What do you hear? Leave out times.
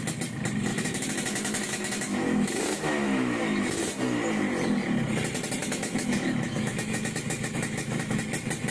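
Suzuki Satria 120 single-cylinder two-stroke engine running through an aftermarket racing exhaust.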